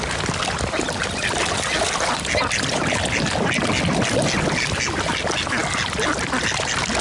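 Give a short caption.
Mallards and swan cygnets feeding together in shallow water: a busy, steady clatter of bills dabbling and splashing, with a quack now and then.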